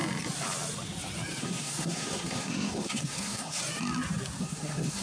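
Long-tailed macaques giving short grunts and squeaks off and on.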